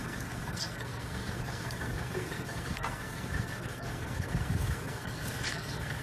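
Steady low hum of an idling engine, with a few small plastic clicks as the parts of a toy plane are handled and pressed together.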